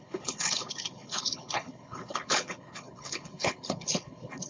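Plastic blister pack and cardboard backing card of a toy package being handled and worked at with a craft knife: faint, irregular crinkles, scrapes and clicks, two sharper clicks a little past the middle.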